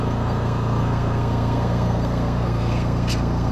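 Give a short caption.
Honda EU3200i fuel-injected inverter generator's single-cylinder engine running steadily under heavy load as a variac load bank is turned up toward its overload point of about 3,500 watts.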